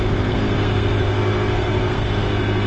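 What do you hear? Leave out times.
Honda Super Cub C125's single-cylinder four-stroke engine and exhaust running while riding, over steady wind and road noise.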